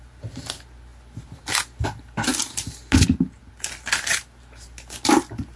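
A small plastic parts bag crinkling and tearing open, and small metal screws and fittings clicking down onto a wooden desk, in an irregular string of sharp rustles and clicks.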